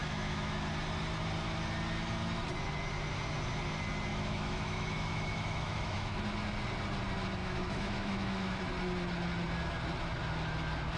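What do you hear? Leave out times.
Race car engine heard from inside the stripped cockpit, running continuously under load.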